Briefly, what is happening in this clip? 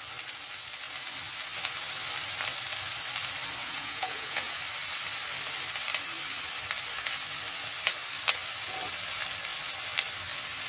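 Chopped onion and garlic sizzling in a frying pan, a steady hiss.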